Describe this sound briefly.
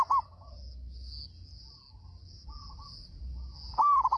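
Zebra dove (perkutut) cooing.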